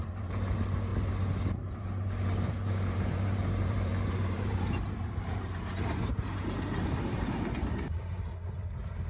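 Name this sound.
diesel engine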